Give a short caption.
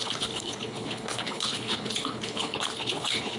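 Close-miked eating sounds of two people chewing food with their mouths closed: many short, irregular clicks over a faint steady hum.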